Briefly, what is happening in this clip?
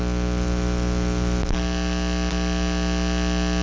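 Steady electrical hum from an old film soundtrack running over blank leader.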